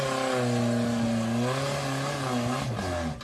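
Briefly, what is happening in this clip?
A 4x4 off-road vehicle's engine revving under load as it crawls up a steep rocky slope.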